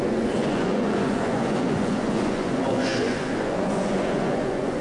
tondatei.de: villa stuck, ausstellung cornelius völker
kunst, atmo, austellungshalle, raum